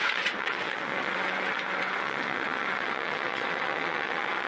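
Rally car driven flat out on a gravel stage, heard from inside the caged cockpit: the engine running hard under a steady rush of tyre and gravel noise, with a few sharp ticks near the start.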